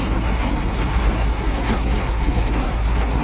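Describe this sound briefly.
Ashok Leyland Comet 1611 truck's diesel engine running under way, heard from inside the cab as a loud, steady low rumble.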